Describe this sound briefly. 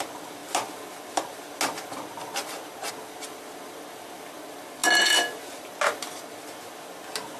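Metal knife and cake slice knocking and scraping against a dish while a baked Alaska is cut and lifted.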